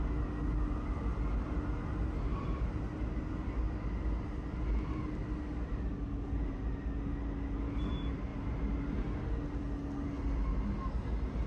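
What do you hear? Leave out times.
Strong typhoon wind and heavy rain: a steady rushing noise, with the wind buffeting the microphone in a low rumble. A faint wavering tone runs underneath.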